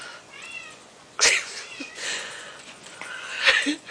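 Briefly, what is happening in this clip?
A dog playing under a couch with a cat toy: a few short, high, meow-like cries and squeaks, with rustling bursts and several sharp knocks.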